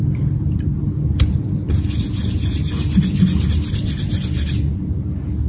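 Hands rubbing briskly together, a quick rhythmic rubbing that starts about one and a half seconds in and lasts about three seconds. It comes just after a single sharp click.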